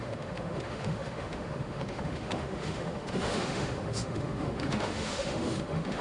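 Wind blowing on the microphone over open water, with a faint steady hum underneath. A single sharp click comes near the end.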